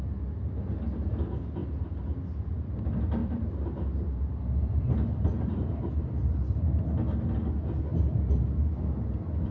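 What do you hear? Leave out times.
Alstom Citadis X05 light rail tram running on its rails, heard from inside the passenger cabin: a steady low rumble with occasional clicks and knocks.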